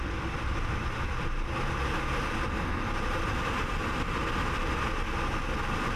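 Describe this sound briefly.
BMW R1200R's boxer twin engine running at road speed, mixed with steady wind and road noise on the bike-mounted camera.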